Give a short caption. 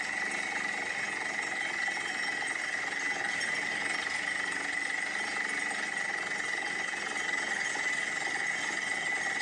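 Truck-mounted borewell drilling rig drilling with its air hammer: engine and compressor running steadily under the hammering of the bit, with a constant high whine, while compressed air blows rock dust out of the bore hole.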